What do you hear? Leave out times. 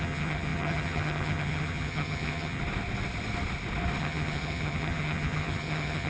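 Speedboat under way at speed: the engine's steady drone mixed with the rush of water and spray off the hull.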